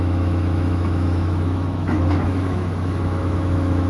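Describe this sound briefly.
Hitachi UH045-5 hydraulic excavator's diesel engine running steadily while the arm and bucket dig mud out of a ditch.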